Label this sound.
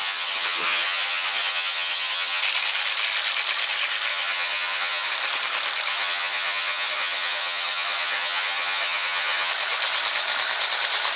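tractor engine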